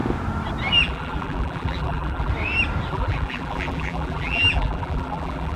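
Young coot calling: three short, high, thin calls about two seconds apart, each rising and then levelling off. A steady low rumble runs underneath.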